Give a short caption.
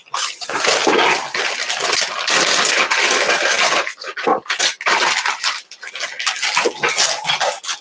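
Rustling and crinkling of fly-tying material packets being handled and searched through. A few light clicks come first.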